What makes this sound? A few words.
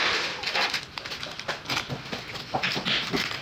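slime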